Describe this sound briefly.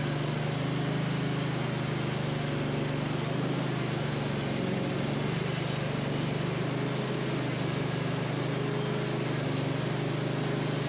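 Wood-Mizer LT15 portable band sawmill running steadily and sawing through a hard maple log.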